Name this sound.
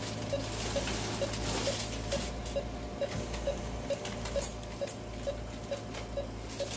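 patient monitor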